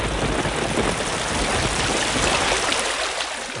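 Heavy rain falling, a steady dense hiss with a low rumble underneath.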